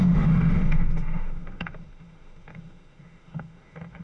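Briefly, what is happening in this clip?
Flying inflatable boat's engine and propeller running steadily as the boat taxis on the water.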